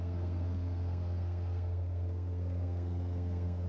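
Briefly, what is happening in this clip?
Piper Arrow's engine and constant-speed propeller at full takeoff power, mixture full rich, a steady deep drone heard inside the cockpit through the takeoff roll and climb-out.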